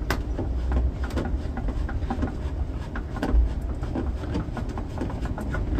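Hand screwdriver undoing a screw in a plastic casing: faint, irregular small clicks and ticks as the driver turns and the grip shifts.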